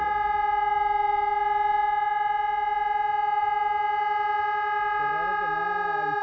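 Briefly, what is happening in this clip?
Civil-defense-type warning siren.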